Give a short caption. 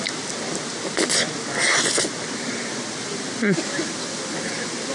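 A ferret licking an ice cream cone: faint, small wet licks with a few sharp clicks.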